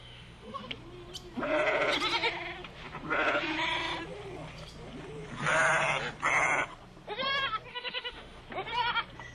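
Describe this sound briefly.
Sheep bleating again and again: about a dozen wavering calls of different pitches at irregular intervals, some close together.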